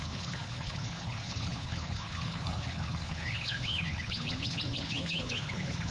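Birds calling over steady low background noise, with a quick run of about eight repeated high notes about four seconds in.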